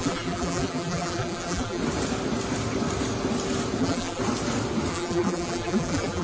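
Shinohara 75 five-colour sheetfed offset press running: a steady, dense mechanical clatter with a faint steady whine in it.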